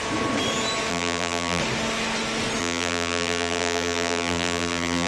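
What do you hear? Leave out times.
Horizontal hydraulic cardboard baler and its feed conveyor running: a steady mechanical hum with several constant whining tones over a noisy rush.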